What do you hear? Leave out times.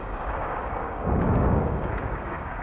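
Artillery fire in a battle sound track.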